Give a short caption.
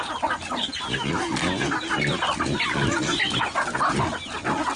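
A flock of chickens clucking and calling in many short, overlapping notes as they crowd in to be fed.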